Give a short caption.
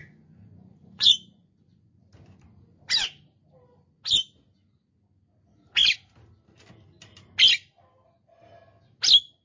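Javan myna calling.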